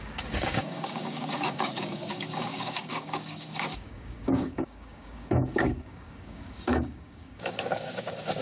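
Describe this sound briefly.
Metal parts of an old angle grinder being scrubbed with a stiff brush in a tub of soapy water, with repeated scratchy brushing and sharp knocks and clinks of the metal parts against the tub.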